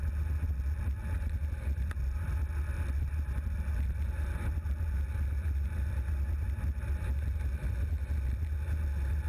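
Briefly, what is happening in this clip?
Wind buffeting a handlebar-mounted GoPro HD2's microphone as a road bicycle rolls along at speed, with road vibration through the bars: a loud, steady low rumble with no break.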